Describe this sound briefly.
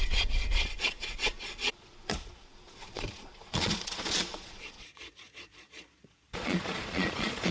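Bow saw cutting through a log in rasping strokes.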